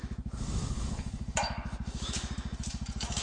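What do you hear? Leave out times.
Motorcycle engine idling with a steady, even throb, while a steel chain clinks and rattles against a metal gate post as it is being fastened.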